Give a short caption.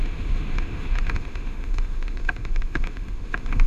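Mountain bike ridden over bare sandstone, picked up by a helmet-mounted camera: wind rumbles on the microphone while the tyres and bike rattle with a steady stream of small clicks and knocks.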